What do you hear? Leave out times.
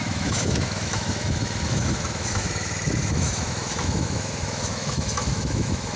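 Small engine of a ride-on vegetable transplanter running steadily as the machine plants seedlings along a plastic-mulched bed, with scattered light clicks.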